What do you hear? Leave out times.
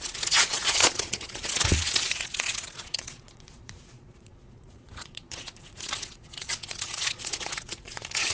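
Foil card-pack wrappers crinkling in irregular bursts as trading card packs are opened and handled by hand, with two dull knocks in between.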